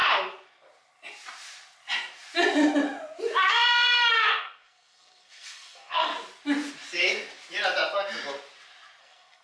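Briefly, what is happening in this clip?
Wordless human vocal sounds.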